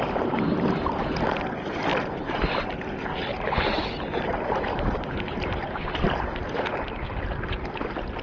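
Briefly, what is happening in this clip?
Sea water splashing and sloshing around the nose of a bodyboard as the rider paddles hard, arm strokes dipping in again and again, heard close up at the waterline.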